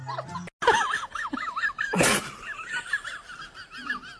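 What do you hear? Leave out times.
A brown hen calling in a run of rapid, wavering squawks.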